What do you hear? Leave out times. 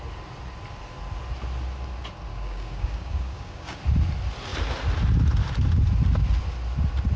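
Wind buffeting the microphone in irregular low gusts.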